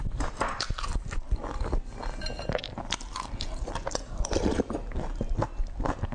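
Close-miked eating sounds: chewing a mouthful of pan-fried bun, then soup sipped and slurped from a spoon at a ceramic bowl, with many small wet clicks of the mouth.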